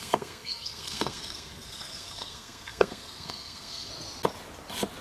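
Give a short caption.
A dog whimpering in short, repeated high whines, in groups, over a run of sharp clicks and knocks.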